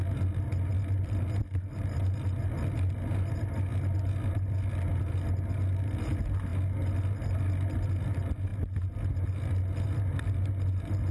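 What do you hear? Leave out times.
Steady, loud low rumble of wind buffeting and road vibration picked up by a GoPro Hero 2 in its housing, mounted on the seat post of a moving bicycle, with tyre noise from the wet road.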